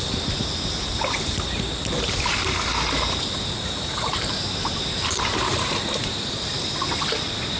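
Insects trilling steadily in a high, even drone, with scattered small knocks and rustles and one sharper click about five seconds in.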